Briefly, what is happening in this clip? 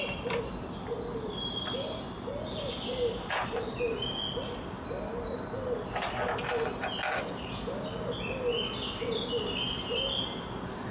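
Outdoor birdsong: several small songbirds chirping and twittering throughout.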